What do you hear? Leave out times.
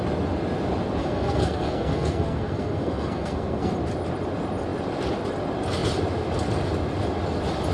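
A passenger train being brought in by a ChME3 diesel shunting locomotive, its wheels clicking over the rail joints under a steady rolling rumble that slowly grows quieter.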